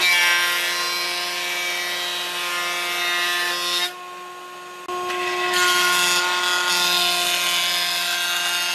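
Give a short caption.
Thickness planer on a combination jointer-planer running, its steady motor hum overlaid by six passes of a board through the cutterhead.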